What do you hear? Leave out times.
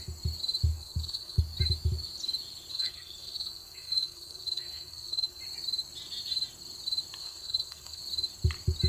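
Crickets chirping in a steady, evenly pulsed chorus, with scattered soft low thumps.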